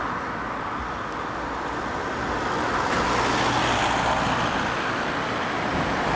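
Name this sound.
car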